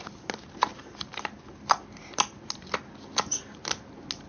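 Fingers pressing and poking bead-filled slime in a clear plastic tub, making a run of sharp, irregular clicks and small pops, about two or three a second.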